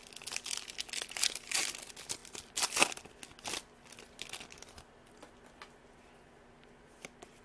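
Foil wrapper of a Yu-Gi-Oh! trading-card booster pack being crinkled and torn open, loudest about two and a half seconds in. After that only a few light clicks and rustles as the cards are handled.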